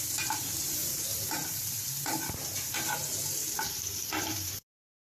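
Diced potatoes frying in oil in a metal frying pan, a steady sizzle, while a metal spoon stirs them and scrapes and knocks against the pan about once or twice a second. The sound cuts off abruptly near the end.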